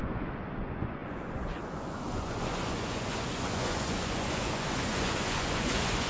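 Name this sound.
river rapids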